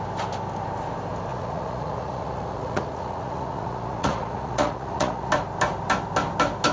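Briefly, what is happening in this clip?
Wooden mallet beating a galvanized steel sheet over a steel edge to fold a tray's sides.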